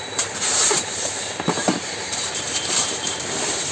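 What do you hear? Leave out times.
Cardboard carton and plastic packaging being handled in an unboxing: scattered rustles and sharp crackles.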